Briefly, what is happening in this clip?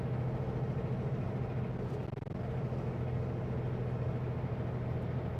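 Kenworth W900L semi truck's diesel engine pulling steadily at road speed, a low drone with a faint high whine.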